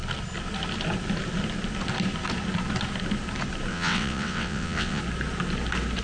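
H0e narrow-gauge model train, headed by a model ÖBB class 2095 diesel locomotive, running on the track: a steady motor hum with a thin whine over it and irregular light clicks from the wheels on the rails.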